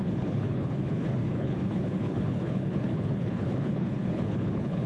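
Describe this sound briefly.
Steady cabin noise inside an Embraer E170 climbing after takeoff: the low drone of its two GE CF34-8E turbofan engines blended with the rush of air along the fuselage, unchanging throughout.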